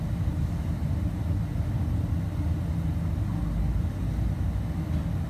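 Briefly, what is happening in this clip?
Steady low rumble of a commercial kitchen's fans and machinery.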